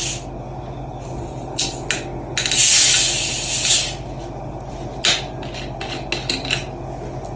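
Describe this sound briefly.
Carbonated lemon-lime soda in a 1.5-litre plastic bottle hissing as the screw cap is loosened.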